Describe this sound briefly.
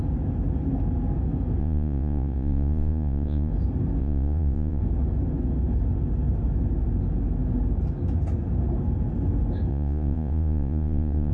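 Steady rumble of a freight train running at speed, heard from inside the locomotive cab: wheels on the rails and the locomotive's running noise, with a few faint clicks.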